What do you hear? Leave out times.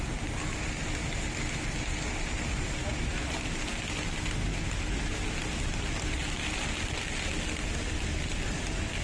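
Heavy rain falling steadily: a constant hiss and patter.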